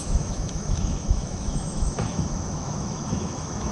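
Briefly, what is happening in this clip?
Steady high-pitched chorus of insects.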